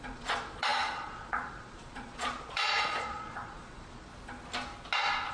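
Harbor Freight 20-ton hydraulic shop press being hand-pumped: a sharp metallic clank with a short ring about every two seconds, three times, each with softer clicks just before it, as the bottle jack drives a dimple die into sheet steel.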